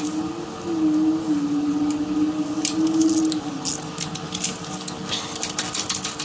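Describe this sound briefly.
Scattered metallic clinks and taps of hand tools and steel transmission parts as a tractor transmission is taken apart.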